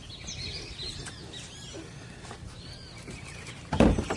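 Outdoor birdsong: many short, quick chirps and whistled calls, with a single loud thump about four seconds in.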